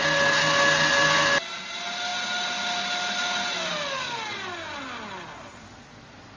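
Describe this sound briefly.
Modex KM0700 2000-watt stand mixer beating cake batter with its whisk.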